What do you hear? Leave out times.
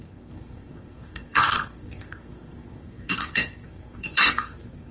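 Spoon and fork clinking and scraping against a plate during a meal.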